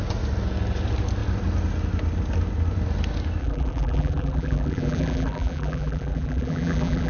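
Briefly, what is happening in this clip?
Can-Am Outlander ATV engine running under load on a rough trail, its revs rising and falling repeatedly, with short clattering knocks from the machine jolting over bumps.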